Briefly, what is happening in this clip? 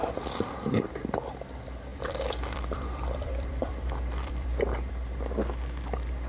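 Xylitol pellet gum being chewed close to a clip-on microphone: a constant run of irregular wet smacks and small clicks from the mouth, over a steady low hum.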